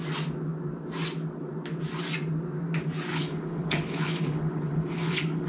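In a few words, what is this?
knife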